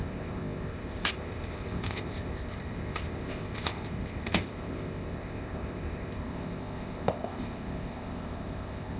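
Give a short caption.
Steady low drone of a ship's engines and machinery, with a few light clicks and foil rustles as oats are scooped from a foil-lined tin into a steel pot.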